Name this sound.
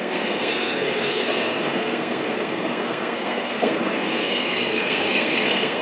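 freight train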